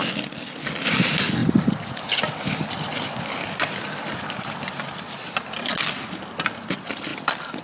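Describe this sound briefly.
Hockey stick blade tapping and clacking against pucks on ice during stickhandling: irregular sharp clicks.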